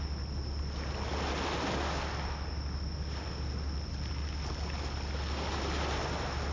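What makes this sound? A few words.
waves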